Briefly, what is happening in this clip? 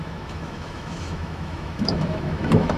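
CSX freight train with diesel locomotives approaching and passing, heard from inside a parked car.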